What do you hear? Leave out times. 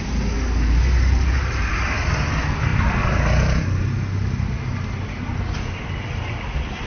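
City road traffic: vehicles passing on a nearby street.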